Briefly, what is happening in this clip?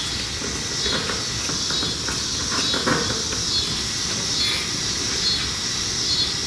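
Insects chirping in a steady, evenly pulsing chorus, with a few faint knocks and scrapes of a plastic fan shroud being pushed against a radiator.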